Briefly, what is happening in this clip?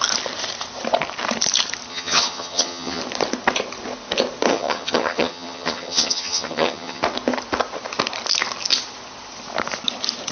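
Close-miked eating of soft snack cakes.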